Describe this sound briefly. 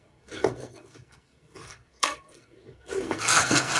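Wooden screed board being sawed back and forth across wet concrete, a rough scraping in short separate strokes.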